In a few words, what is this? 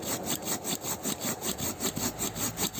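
hand saw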